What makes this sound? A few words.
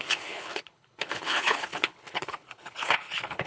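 paper and plastic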